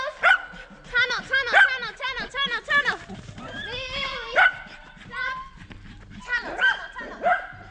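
Small dog barking in quick, excited runs of short, high barks while running an agility course, thinning out to scattered barks in the second half, with a handler's shouted cues among them.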